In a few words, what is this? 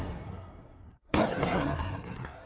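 firecracker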